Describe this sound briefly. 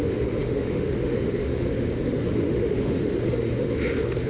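Steady low rumble of fast river water pouring out below a hydroelectric dam, heavily muffled, with a few faint ticks.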